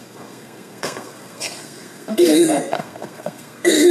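A young child's voice: two short wordless vocal outbursts, one about two seconds in and one near the end, with a light tap a little over half a second in.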